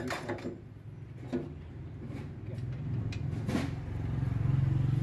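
A motor vehicle's engine runs with a steady low hum that grows louder near the end. A few short knocks are heard over it.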